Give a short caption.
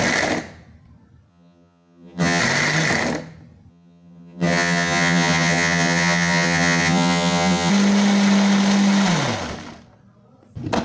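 Philips electric blender grinding a wet chili and shallot spice paste: two short pulses.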